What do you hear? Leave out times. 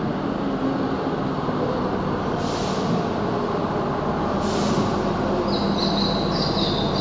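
Keihan commuter electric train running into an underground station, its rumble of wheels and motors growing louder as it nears the platform.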